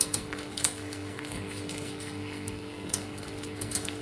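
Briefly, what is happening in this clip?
Hard-boiled eggshell being cracked and peeled off by gloved hands: faint crackles and clicks in short clusters, a few times, over a steady low hum.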